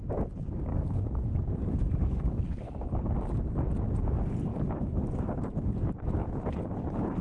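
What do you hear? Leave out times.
Loud, steady rumbling and rushing noise aboard a small outrigger fishing boat at sea, the kind made by wind and sea buffeting the microphone.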